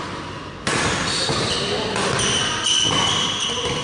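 Badminton rally on an indoor court: rackets strike the shuttlecock in several sharp hits, starting about a second in, while shoes squeak briefly on the court floor.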